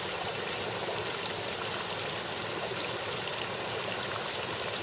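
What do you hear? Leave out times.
Small stream running and splashing over rocks between ice and snow, a steady even rush of water.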